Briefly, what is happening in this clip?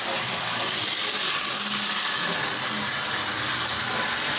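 Model railway trains running round the track: the steady running noise of small electric locomotive motors and metal wheels on the rails.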